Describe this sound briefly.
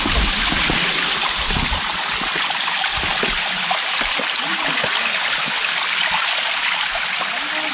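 Stream flowing steadily: a continuous hiss of running water.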